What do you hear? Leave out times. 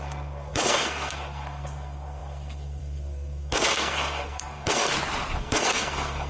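Heckler & Koch Mark 23 .45 ACP pistol firing.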